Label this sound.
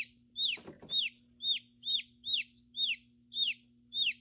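chick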